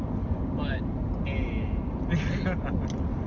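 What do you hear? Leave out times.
Steady low rumble of a car driving at road speed, heard from inside the cabin, under people talking.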